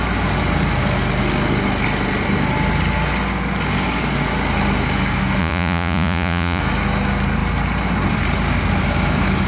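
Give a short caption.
Remote-controlled stump grinder's engine running steadily at working speed as its cutting wheel grinds down a tree stump, a constant hum under a rough, even grinding noise.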